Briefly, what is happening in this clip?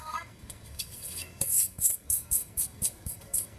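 Wire whisk stirring okonomiyaki batter in a stainless steel bowl, beating flour into the liquid with scraping strokes and now and then a clink of the wires against the metal.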